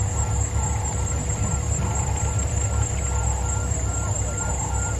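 Bush waterhole ambience: a steady high insect drone, with a short note repeated evenly about twice a second, over a low rumble.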